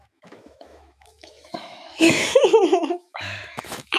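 A voice makes a loud exclamation with a wavering pitch about two seconds in, and a short cry falling in pitch comes near the end, with rustling and handling knocks between.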